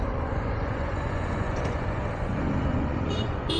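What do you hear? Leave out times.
Motorcycle riding through street traffic, a steady low rumble of engine and road.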